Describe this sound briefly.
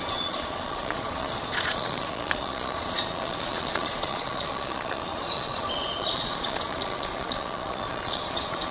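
Songbirds calling.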